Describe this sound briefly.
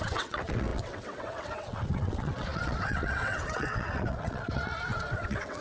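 A large flock of free-range chickens, hens and roosters, clucking and squawking together.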